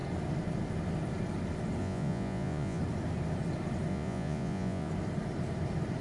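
A steady low hum and rumble of a running machine, holding even throughout.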